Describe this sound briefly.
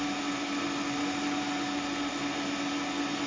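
Electric stand mixer running at a steady speed, a constant motor hum.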